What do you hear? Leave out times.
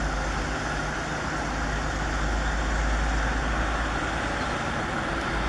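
Indian Railways WDG4D and WDG4 diesel locomotives working in multiple, a steady engine drone as the train draws closer, swelling slightly.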